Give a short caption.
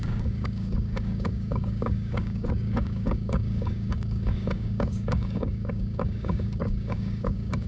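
Dense run of small irregular clicks and taps from hand work on the sink's mounting screws, over a steady low hum.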